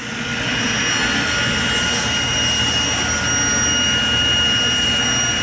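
Table saw running and trimming a plywood panel faced with spalted sycamore veneer, with a steady motor whine. The sound grows louder about half a second in as the blade enters the cut and holds steady while the panel is fed through.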